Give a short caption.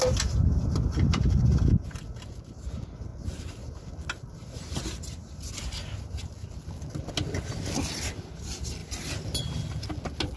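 Volvo D13 crankcase filter housing being worked loose by hand and lifted out of the engine: scattered clicks, knocks and scrapes of the housing and fittings against the engine.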